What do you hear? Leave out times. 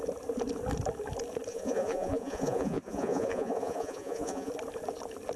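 Underwater camera audio while snorkelling: muffled sloshing and bubbling water against the camera.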